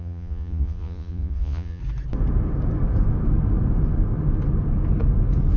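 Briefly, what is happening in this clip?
Car running and driving off, heard from inside the cabin: engine rumble and road noise.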